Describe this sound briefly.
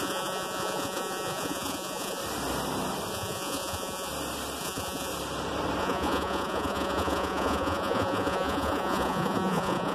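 A truck engine running steadily, with a faint whine over a hiss of noise.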